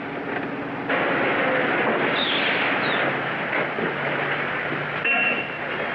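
A car being driven fast: steady engine and road noise, with short high-pitched squeals, the loudest near the end.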